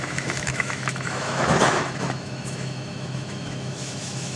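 Lamb brains being dredged by hand in a plate of flour: soft patting and rubbing, with a few light taps near the start and a louder rustle about two seconds in, over a low steady hum.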